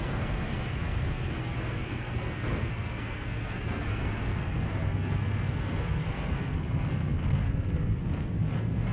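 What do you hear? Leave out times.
Heavy wind rush on an onboard action-camera microphone, with the 1997 Honda VFR750F's 748 cc V4 engine running underneath as the motorcycle is ridden downhill through bends. The engine note shifts a little with throttle but stays low against the steady wind noise.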